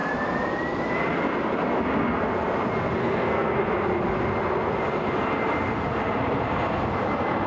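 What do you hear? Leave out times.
Boeing 767 twin jet engines.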